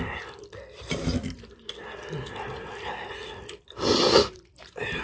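Metal fork stirring and mashing wet, saucy octopus and rice bibimbap on a plate. A short, loud burst of noise comes about four seconds in.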